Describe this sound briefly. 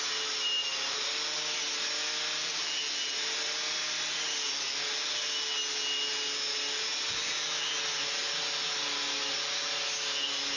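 A few knocks and clicks of a metal part being handled.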